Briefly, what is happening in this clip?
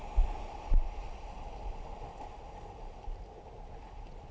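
Wind buffeting the microphone in gusts, over steady noise of small waves washing against rocks.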